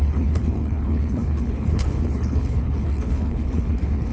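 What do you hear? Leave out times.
1963 Ford Thunderbird's V8 running as the car cruises along a road. A steady low engine note with tyre and road noise.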